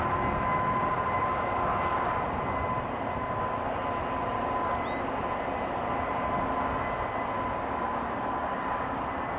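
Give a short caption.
Freightliner Class 66 diesel locomotive hauling a container train past, its engine running steadily with a steady whine over the rumble of the wagons.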